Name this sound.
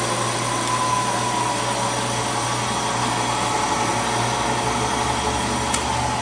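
milling machine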